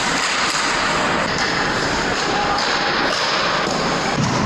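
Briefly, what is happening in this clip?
Ice hockey play at close range: skates scraping the ice, with a run of sharp clacks and thuds from sticks, puck and boards spread through the scramble in front of the net.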